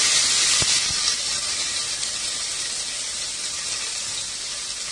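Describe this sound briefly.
Finely chopped onion sizzling in hot oil in an aluminium pressure cooker: a sharp hiss as the onion hits the oil that slowly dies down to a steady sizzle.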